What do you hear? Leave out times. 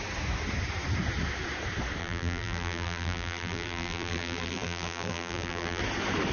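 Small waves breaking and washing up a shallow sandy shoreline, the surf swelling in several surges.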